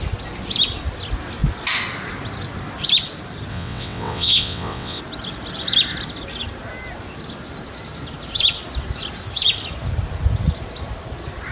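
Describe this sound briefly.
A small bird calling over and over.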